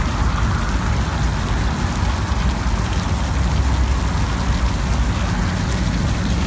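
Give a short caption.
Water from a dog-park sprinkler spraying and pattering steadily onto the ground, over a steady low rumble.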